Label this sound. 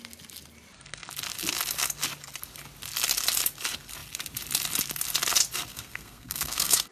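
slime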